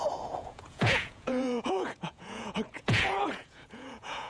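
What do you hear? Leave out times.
A person gasping and groaning in a string of short, pitch-bending cries.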